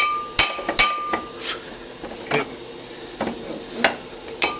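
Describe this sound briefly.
A hammer drives new wheel studs into the hub of a disc brake rotor.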